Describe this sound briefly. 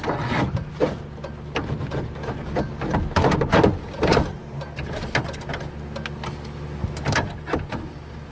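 Plastic dashboard trim on a Chevrolet truck clicking and knocking as the instrument cluster bezel is handled and snapped into place, irregular taps and snaps over a low steady hum.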